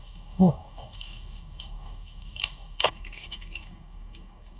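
Plastic screw cap on a bottle of carbonated makgeolli clicking a few times as it is worked open, with a short voiced sound from the woman, falling in pitch, about half a second in. Near the end the makgeolli is poured faintly into a metal bowl.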